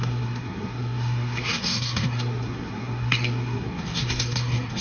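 Styrofoam packing peanuts and a plastic bin liner rustling and squeaking as they are handled, in several short crackly bursts over a steady low hum.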